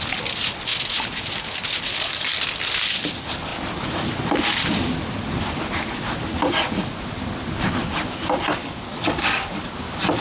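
A kitchen knife slicing a tomato and a chili pepper on a wooden cutting board, the blade knocking on the board at uneven intervals, roughly once a second. It is preceded by soft rustling of aluminium foil as sour cream is rubbed over a fish fillet.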